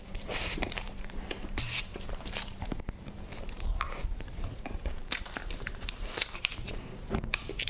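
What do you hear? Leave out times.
Close-miked mouth sounds of eating cream-frosted sponge cake: wet smacking and chewing with many irregular small clicks, and a metal spoon scraping cake off the board.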